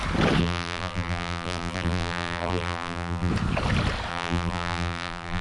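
Wind rumbling on the microphone, with water splashing and lapping against the nose of a stand-up paddleboard.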